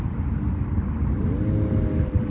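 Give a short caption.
Motor engine running steadily as a low hum.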